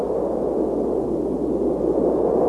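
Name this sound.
whoosh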